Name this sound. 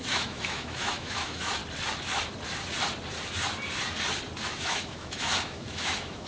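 hair washing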